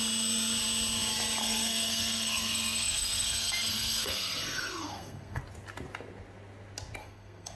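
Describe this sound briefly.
RC plane's electric motor running its propeller at throttle with a steady whine.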